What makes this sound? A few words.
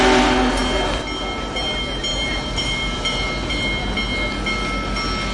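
steam whistle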